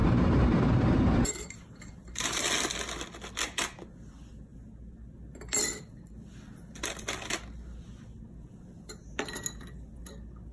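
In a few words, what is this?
ice clinking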